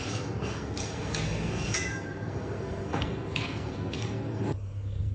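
A light machine gun barrel being handled and a cleaning cloth pulled through it: rubbing and scraping with several light metallic clinks, one clink ringing briefly about two seconds in. About four and a half seconds in this gives way to a low steady hum.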